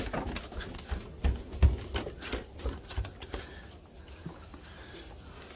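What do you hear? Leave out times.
Irregular knocks and clicks of footsteps and a dog being handled as it is led by the muzzle across a tiled floor and onto a wooden deck.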